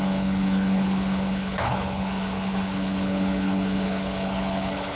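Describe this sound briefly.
KALEA hydraulic elevator running upward, its pump unit giving a steady hum heard from inside the small cab.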